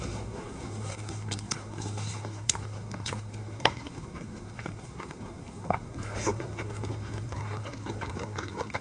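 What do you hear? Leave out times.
Close-miked eating sounds: biting into and chewing a dumpling, with wet mouth smacks and small sharp clicks scattered throughout. A steady low hum runs underneath.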